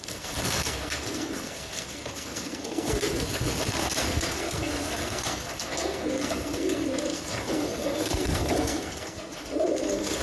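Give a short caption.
A loft full of domestic pigeons cooing, many overlapping low rolling coos throughout.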